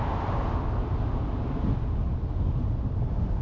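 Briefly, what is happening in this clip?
Road noise of a car driving through city traffic: a steady low rumble of tyres and wind.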